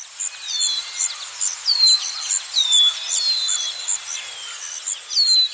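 Birds and insects calling: a fast, even train of high-pitched chirps, with a bird's downward-sliding whistle about five times, over a soft hiss.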